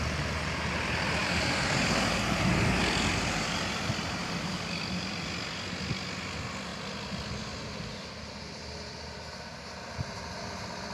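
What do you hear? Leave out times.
Trucks and motorcycles driving through a sharp bend, their engines running and swelling as a truck comes close.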